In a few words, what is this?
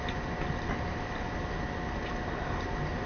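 background hum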